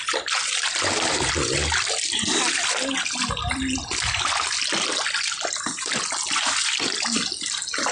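Shallow muddy water sloshing and splashing as round mesh sieve baskets are swished and scooped through it, with scattered small splashes and clicks.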